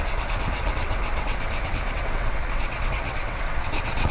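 Orange colored pencil colouring in on a paper worksheet: its tip scratching back and forth in quick, steady strokes.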